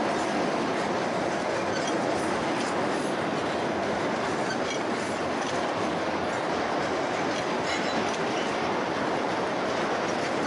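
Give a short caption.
Loaded freight train of hopper cars and boxcars rolling past close by, a steady rumble with the wheels clicking over the rail joints.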